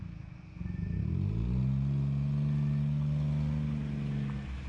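Van engine revving up about a second in, holding a steady higher pitch for a few seconds, then easing off near the end as the vehicle drives slowly up across the grass.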